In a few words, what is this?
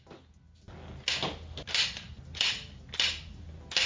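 cracks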